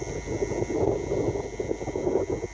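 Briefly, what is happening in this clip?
HB-E210 series hybrid diesel-electric multiple unit pulling away from a station platform: its running noise builds steadily with a faint rising whine as it accelerates, loudest as the cars pass, with a run of low knocks from the wheels as the train goes by.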